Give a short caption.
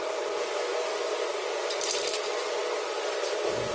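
Shop fan running steadily with an even whoosh and a faint hum.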